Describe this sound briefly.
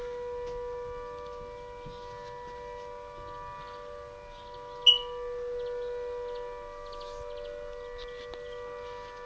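An explosives factory's air raid siren, being tested, holding a steady two-note tone whose level swells and fades slowly.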